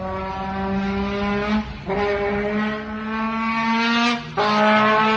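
Trombone mimicking a car engine accelerating through the gears: three long notes that each slide slowly upward and drop back at every 'shift'.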